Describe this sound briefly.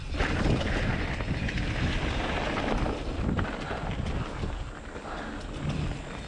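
Norco Sight A1 mountain bike running fast down a dirt trail: tyres rolling over loose dirt and gravel, with sharp knocks and rattles from the bike now and then and wind rushing over the camera microphone.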